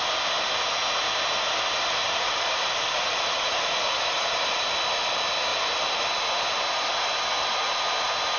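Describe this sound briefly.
Wood router spindle on a CNC lathe running at high speed while cutting a slot into a wooden post: a steady motor whine over the noise of the cut.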